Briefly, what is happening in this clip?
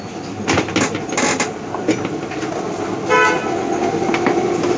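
Several sharp plastic-and-metal clicks and knocks as the stainless steel wire stands of a plastic dish rack are set into the seating holes of its lower tray.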